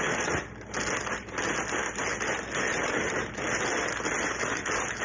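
Ziploc plastic bag full of sliced vegetables being kneaded and turned by hand to mix them. The plastic crinkles and the pieces inside rustle irregularly.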